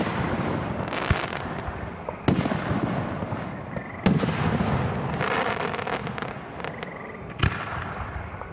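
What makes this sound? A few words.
fireworks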